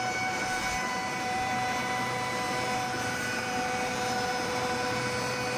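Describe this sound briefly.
Six-spindle four-sided wood moulder running under load. Its high-speed cutterheads give a steady whine of several tones over the rushing noise of a wooden board being planed and profiled as the feed rollers drive it through.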